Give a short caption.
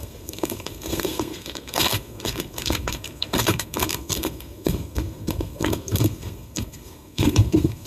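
Gloved hands pressing compost down into plastic seed module trays and scraping off the excess.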